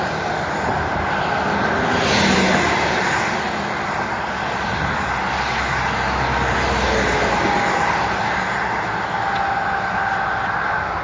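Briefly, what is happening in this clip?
Freeway traffic rushing past close by: cars and a semi-truck, their tyres and engines making a continuous roar that swells as each vehicle passes.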